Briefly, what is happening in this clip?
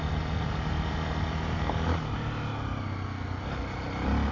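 Honda XRE trail motorcycle's single-cylinder engine running as it climbs a gravel track, under a steady rush of wind and tyre noise.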